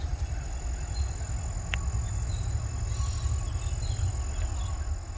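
Outdoor summer ambience: insects trilling steadily on one high note, with a few short bird chirps, over a continuous low rumble. A single click comes a little before halfway.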